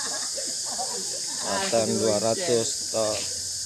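A steady, high insect chorus chirring in the undergrowth. A person's voice speaks briefly about two to three seconds in.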